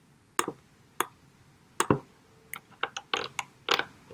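Computer mouse clicking: about ten short, sharp clicks at irregular intervals, several in quick succession around three to four seconds in, as a drawing is made and a colour picked on screen.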